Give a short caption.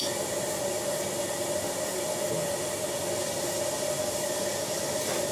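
Dental suction running with a steady hiss and a constant whine.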